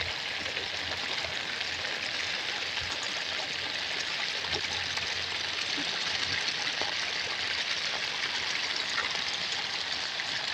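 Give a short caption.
Muddy floodwater flowing and trickling through a gap in a grassy rice-paddy bank.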